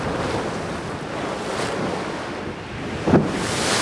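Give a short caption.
Sea water rushing around a racing sailboat's hull.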